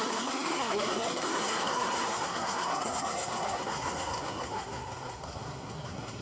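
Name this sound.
hi-rail truck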